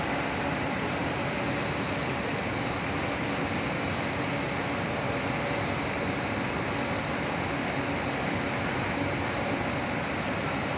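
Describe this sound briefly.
Intercity coaches' diesel engines running at low speed as they idle and manoeuvre at a bus terminal, a steady drone with a constant high whine over it.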